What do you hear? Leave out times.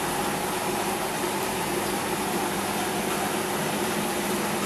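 Aquarium aeration and filtration running: a steady hum with a constant bubbling hiss from air rising through the tank.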